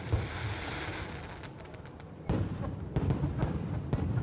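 Aerial fireworks shells bursting overhead: a sharp bang about a third of a second in, then a stretch of fainter crackling, then a quick run of bangs from about two and a half seconds on.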